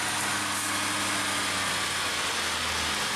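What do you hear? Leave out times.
Truck engine idling steadily under an open hood, just started off a portable jump-starter pack after its battery had been dead for a week.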